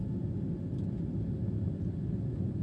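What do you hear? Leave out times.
Steady loud rumble of jet engines and rushing air inside the cabin of an Airbus A320-family airliner climbing after takeoff.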